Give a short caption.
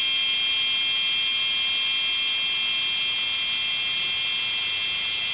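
Mill-drill with an insert end mill cutting a flat into a 4140 steel bar: a steady high-pitched whine made of several ringing tones.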